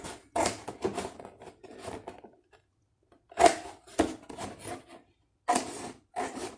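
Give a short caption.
Scissors cutting through a cardboard cereal box.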